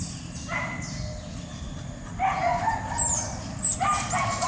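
Dog giving three short, high-pitched whining calls, spaced about a second and a half apart. Faint high chirps of birds come in between.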